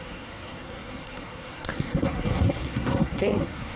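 A quick run of sharp clicks and soft knocks from a laptop being operated, about two seconds in, over faint room tone.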